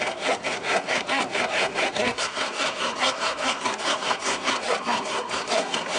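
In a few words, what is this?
hand saw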